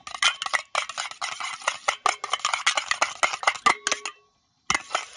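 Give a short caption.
A spoon beating raw eggs in a metal bowl.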